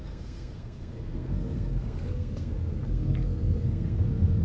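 Chevrolet Malibu engine and road rumble heard from inside the cabin as the car pulls away, growing steadily louder as it gathers speed.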